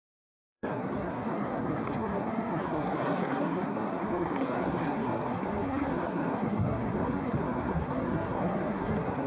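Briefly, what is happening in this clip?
Steady rushing of river rapids.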